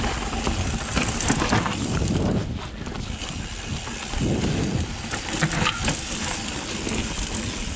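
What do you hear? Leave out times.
Mountain bike descending a steep dirt trail: tyres on dirt and a continuous rattling clatter from the bike over rough ground, with a rumble that swells and fades.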